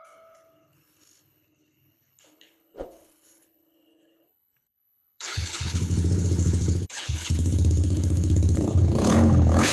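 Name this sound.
motorcycle engine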